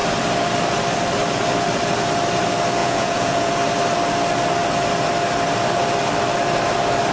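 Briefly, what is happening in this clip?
Claas Lexion combine harvester running while its unloading auger pours wheat into a grain cart: a steady machine rush with a constant whine.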